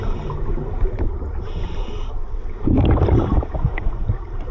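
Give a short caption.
Scuba regulator breathing underwater.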